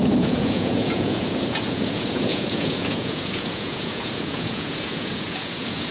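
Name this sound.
thunderstorm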